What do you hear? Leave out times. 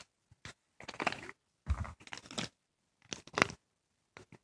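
A plastic melatonin bottle with a green cap being handled and opened close to the microphone: a string of short clicks and scrapes.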